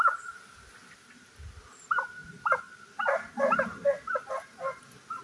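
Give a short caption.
Hunting dog barking faintly on the hillside.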